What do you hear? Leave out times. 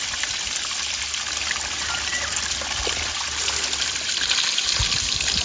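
Spring water pouring from a stone spout and splashing, with berries being rinsed in a wicker basket under the stream.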